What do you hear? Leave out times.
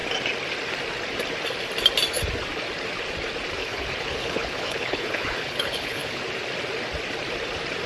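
Steady rush of a nearby stream.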